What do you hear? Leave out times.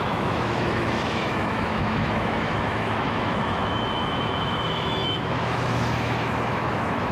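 Busy road traffic heard from among it: a steady rush of road noise with vehicle engines passing. Car horns honk now and then.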